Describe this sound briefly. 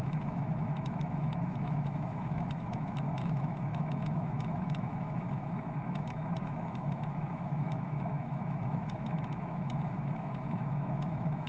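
Steady rushing wind and road noise on a bicycle's handlebar camera as the bike rides past slow car traffic.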